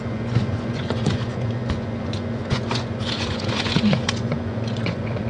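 Cardboard takeout boxes and a small plastic sauce cup being handled: scattered clicks and crackly rustling that bunch together about two to four seconds in, over a steady low hum.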